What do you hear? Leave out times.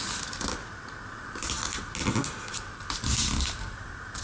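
Origami paper being folded and creased by hand: irregular rustles, crinkles and sharp little crackles as the fingers press the folds flat.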